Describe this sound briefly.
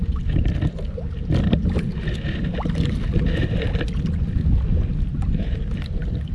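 Wind buffeting the microphone and water lapping against the wooden hull of a small outrigger fishing boat: a heavy, steady low rumble with scattered clicks and knocks.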